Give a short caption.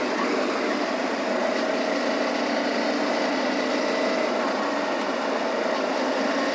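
Suzuki V-Strom 650's V-twin engine running steadily at cruising speed, mixed with wind and road noise from riding a dirt road.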